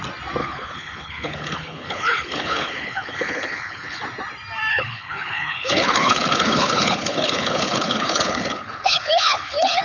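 Children's voices chattering and calling out as they play, with a dense rushing noise from about five and a half seconds in that lasts some three seconds.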